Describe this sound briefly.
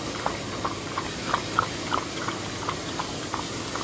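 A Shih Tzu lapping from a bowl with its tongue.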